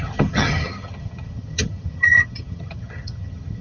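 Portable induction cooktop giving a single short high beep as its control is pressed, about two seconds in, just after a light click.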